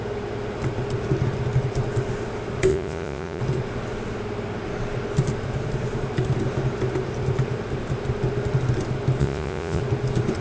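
Typing on a computer keyboard: faint, irregular key clicks, with one sharper click about two and a half seconds in, over a steady low hum.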